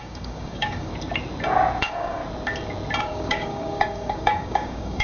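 A plastic spoon stirring vinegar in a glass jar, clicking and clinking irregularly against the glass as a dose of calcium hydroxide is mixed in.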